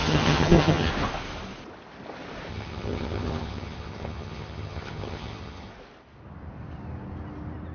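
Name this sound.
wind and waves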